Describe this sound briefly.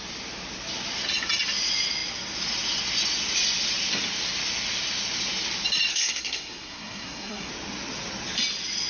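Heat shrink tunnel's roller conveyor running with a steady machine noise, broken by irregular metallic clinks and clatter as the metal bus bars ride over the rollers.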